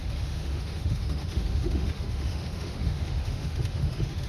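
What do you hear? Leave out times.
Heavy rain beating on a moving car, heard from inside the cabin, over a steady low rumble of road and tyre noise at highway speed.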